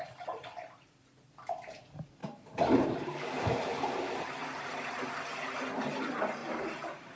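Toilet flushing: a sudden rush of water about three seconds in that slowly dies away.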